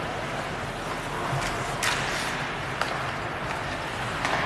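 Ice hockey play in a rink: a steady hiss of skates and arena noise, with about four sharp clacks of sticks and puck spread through it.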